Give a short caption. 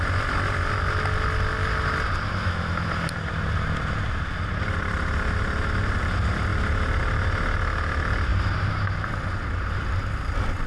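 Racing kart engine running on track, its pitch rising and falling as it accelerates and lifts, heard from a helmet-mounted camera in its housing.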